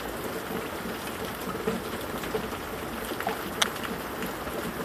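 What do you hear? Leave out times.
Steady rain falling, a constant even hiss, with a few sharp drops tapping on hard surfaces now and then.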